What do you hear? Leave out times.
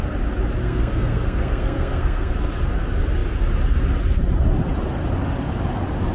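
Street traffic.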